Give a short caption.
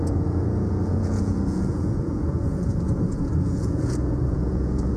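Car driving at a steady speed, heard from inside the cabin: a steady low drone of engine and road noise.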